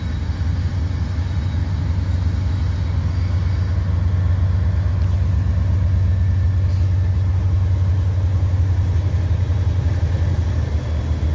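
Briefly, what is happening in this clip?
Norfolk Southern GE AC44C6M diesel-electric locomotives, with their 16-cylinder GE FDL diesel engines, passing slowly at close range with a steady low drone as they pull the stalled train.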